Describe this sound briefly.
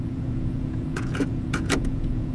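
Small electric servo motors of a robotic arm and gripper whirring steadily.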